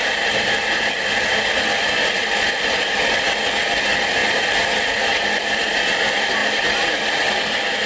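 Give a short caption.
WD Austerity 2-8-0 steam locomotive No. 90733 pulling away and passing close: a loud, steady rush of escaping steam and running noise with no distinct exhaust beats.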